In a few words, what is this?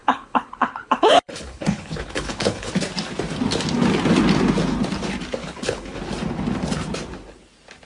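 cat wheel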